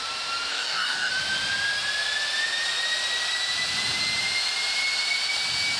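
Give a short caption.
Pair of electric ducted fans on a jet-boot leg harness spooling up.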